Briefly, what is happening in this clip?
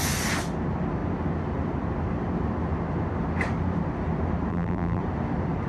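Steady low rumble of a paint booth's ventilation fans.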